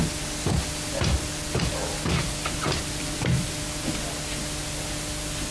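Footsteps of someone in trainers walking down a carpeted staircase: about eight soft thuds, roughly two a second, stopping a little under three and a half seconds in. A faint steady hum runs underneath.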